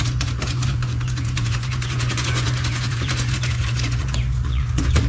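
A resin-soaked paintbrush dabbing on fiberglass mat, making rapid light wet taps, several a second. The brush is being stippled straight down to soak the mat with resin without dragging it out of place. A steady low hum runs underneath.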